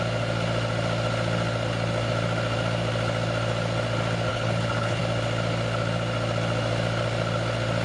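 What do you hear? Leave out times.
International 2424 tractor's four-cylinder diesel engine idling steadily.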